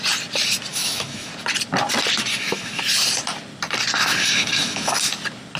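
Scored patterned paper being folded by hand along its score lines: rustling and crackling with short crisp clicks as the creases bend, and one sharper click late on.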